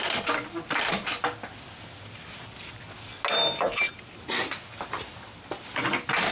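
Light metal clinks and knocks of tools and parts being handled, with one sharper clink that rings briefly about three and a half seconds in.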